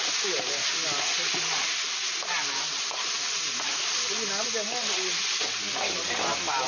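Minced chicken larb sizzling as it is dry-fried in a steel wok, with a metal spatula scraping and turning it.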